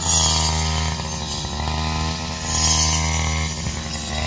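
Petrol brush cutter running steadily, its engine note rising with a burst of hiss about every two and a half seconds as the blade swings through ripe rice stalks.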